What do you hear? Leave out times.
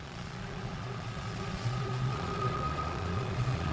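Outdoor background of vehicle noise with a steady low engine hum, fading in gradually.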